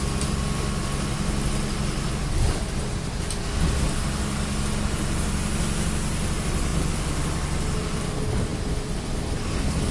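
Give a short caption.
Steady rumble of a vehicle travelling on a highway, heard from inside: low engine drone with road and wind noise, and a few brief knocks from bumps.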